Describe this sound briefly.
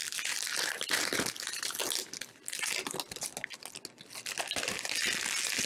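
Trading card pack wrappers being torn open and handled, crinkling in repeated bursts with short pauses between them.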